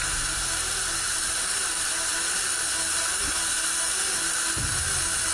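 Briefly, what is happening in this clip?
Waterfall water pouring and splashing right onto the camera, a steady rushing hiss of falling water.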